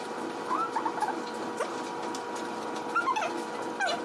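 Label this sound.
animal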